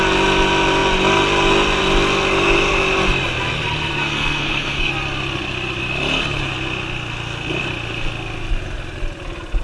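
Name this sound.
ATV engine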